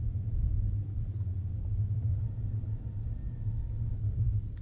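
A steady low rumble, with a faint click near the end.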